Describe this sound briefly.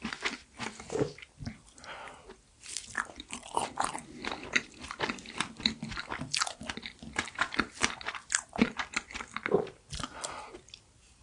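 Close-miked chewing and crunching of mint chocolate ice cream cake and a chocolate cookie ice cream sandwich: many sharp crunches in quick succession, with a few short pauses between mouthfuls.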